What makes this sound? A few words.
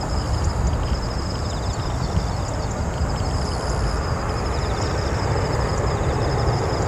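jet airliner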